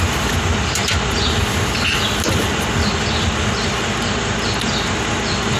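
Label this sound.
insects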